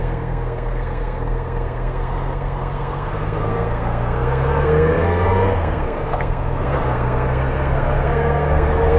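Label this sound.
motorcycle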